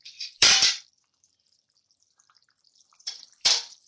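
Thick tomato-and-pea gravy bubbling in a pot on the stove, with a few short, loud, wet pops and splutters, two close together about a second in and another near the end as a ladle goes in to stir.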